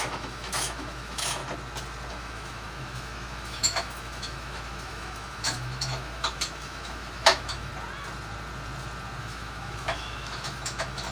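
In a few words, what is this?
ratchet wrench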